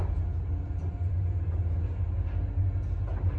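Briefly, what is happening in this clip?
ZREMB passenger elevator car travelling in its shaft: a steady low hum and rumble from the running hoist drive and moving car.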